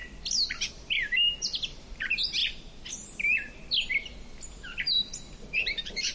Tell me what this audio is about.
A morning birdsong.